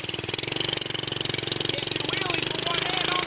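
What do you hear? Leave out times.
Small engine of a mini trike running while it is ridden, its low note weakening and returning a few times.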